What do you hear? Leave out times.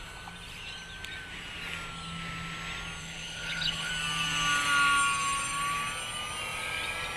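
Electric motor and propeller of a UMX Cessna 182 micro RC plane whining in flight, the pitch slowly wavering up and down as it banks, passes and changes throttle.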